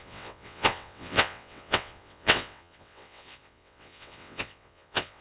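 Dry dead spruce branches snapping as they are broken off a fallen spruce: about six sharp cracks at uneven intervals, the loudest about a second to two and a half seconds in, two more near the end.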